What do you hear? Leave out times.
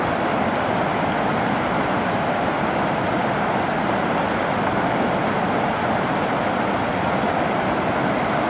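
Fast-flowing river water, a loud and steady rush with no breaks or changes.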